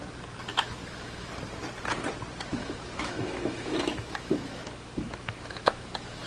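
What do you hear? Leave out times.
Carving knife whittling basswood by hand.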